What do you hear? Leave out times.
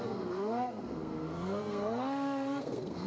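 Snowmobile engine revving up and down over and over as it is ridden through deep snow.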